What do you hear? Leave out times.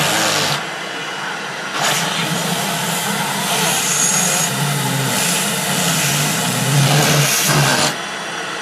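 Vacuum cleaner running with its hose nozzle held in a baby's mouth: a steady suction hiss that drops and surges in level several times as the mouth covers and uncovers the nozzle.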